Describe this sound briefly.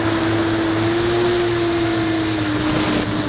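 Brotherhobby Returner R5 brushless motors and 5-inch HQProp propellers on an FPV quadcopter, whining steadily in flight as heard from the onboard camera.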